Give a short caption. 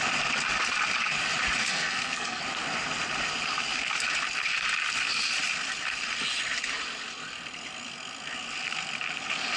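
Mountain bike rattling and clattering over a rough dirt trail, with tyre noise and a run of small knocks from the bike.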